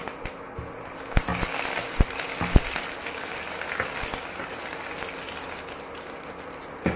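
Mustard and fenugreek seeds sizzling and spluttering in hot oil in a steel pan: a steady hiss with a few sharp pops about one and a half to three seconds in.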